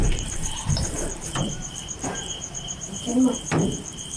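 Crickets chirping in a steady, fast, even high pulse, with a few soft knocks and rustles from handling, the loudest right at the start.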